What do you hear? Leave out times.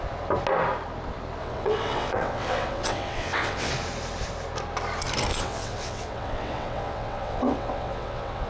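A wooden dovetailed drawer being handled and set down on a metal table saw top, with scattered knocks.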